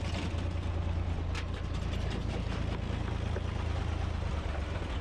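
UTB U445 DT tractor's four-cylinder diesel engine running steadily under load, driving a PTO cone log splitter, with one sharp knock about one and a half seconds in.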